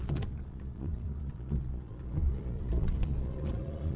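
Honda Civic cabin with a steady low engine and road rumble, over which a paper bag crinkles and scattered sharp clicks sound.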